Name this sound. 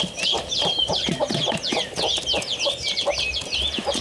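chicks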